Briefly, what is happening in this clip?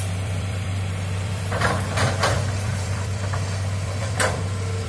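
Hitachi crawler excavator's diesel engine running steadily as the machine tracks slowly over cleared ground.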